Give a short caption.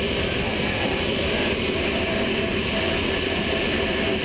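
Steady, loud rush of air streaming past a sailplane's canopy and cockpit at flyby speed.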